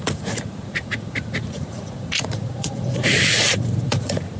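Fine-tip black pen drawing on sketchbook paper: faint scratches and small taps of the tip, with one longer, louder scratchy stroke a little past the middle.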